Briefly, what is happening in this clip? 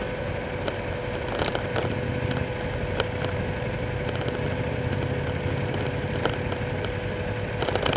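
Motorcycle engine running steadily at low speed, heard from a camera mounted on the bike.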